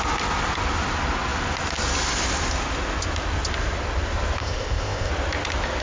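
Steady low rumble of a 2012 Ford Escape idling, heard from inside the cabin, with a few faint clicks scattered through it.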